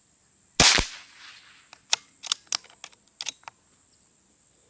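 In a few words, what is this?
air pistol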